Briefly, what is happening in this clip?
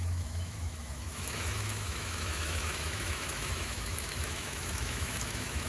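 Water spraying onto garden plants and leaves, a steady hiss that drops away briefly several times, over an uneven low rumble.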